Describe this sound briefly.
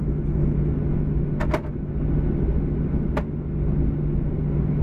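Boeing 737-800 cabin during taxi, heard from a seat over the wing: the CFM56-7B engines at taxi power and the cabin air give a steady low rumble with a constant hum.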